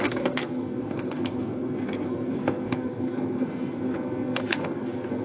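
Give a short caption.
Steady hum of a running Yoder YS640 pellet grill's fan, with light scattered taps as food is set down on the metal grill grates.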